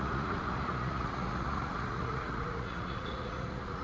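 Steady engine and road noise of a motorcycle riding in dense scooter traffic, an even rumble and hiss with no sudden events.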